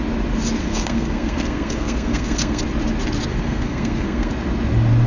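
Tarot cards being handled: their edges flick and click faintly and irregularly as they are leafed through in the hands and one is pulled out and placed.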